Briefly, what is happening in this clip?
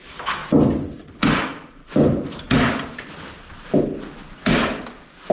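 Hand staple gun firing staples through plastic sheeting into the wooden window framing.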